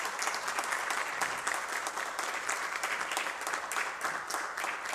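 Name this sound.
applause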